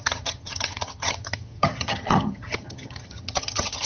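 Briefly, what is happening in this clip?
Foil trading-card booster pack being torn open and crinkled.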